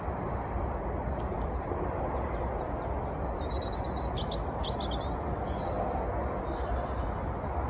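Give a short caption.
Small birds chirping in short high bursts, a few times, over a steady low background noise.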